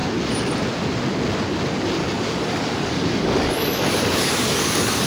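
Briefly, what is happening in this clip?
Steady rush of wind buffeting the microphone of a motorcycle riding at speed, with road noise underneath.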